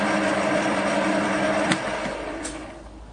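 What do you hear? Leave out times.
A motor-driven machine running with a steady hum.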